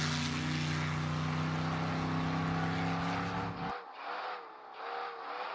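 Ultra4 race car's engine running loud and steady at high revs, with a hiss of dirt as it slides through a turn. About four seconds in, the sound cuts to the engine heard from inside the cab: quieter, its pitch rising and falling with the throttle.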